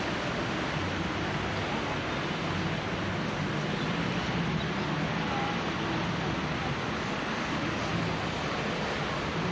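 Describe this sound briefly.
Steady rushing splash of a fountain's water spray falling into a lake, even and unbroken throughout.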